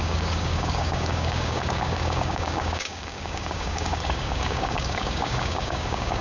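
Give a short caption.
Soup simmering in a stainless steel billy can over a Trangia spirit burner turned down with its simmer ring: a steady bubbling with many small pops.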